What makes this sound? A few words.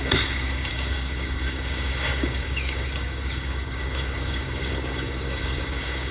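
golf club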